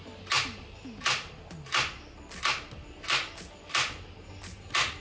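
Knife chopping on a cutting board: about eight sharp, evenly spaced chops, roughly one every 0.7 seconds, each with a short ring.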